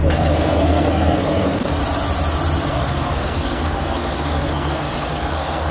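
Electric belt-driven three-cylinder piston air compressor starting up about a third of a second in, then running steadily: a loud, even hiss over a low hum.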